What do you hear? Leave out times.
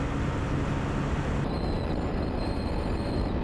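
Bajaj Pulsar N150's single-cylinder engine held steady at high revs in fifth gear at its top speed, unable to gain, under heavy wind rush on the onboard microphone.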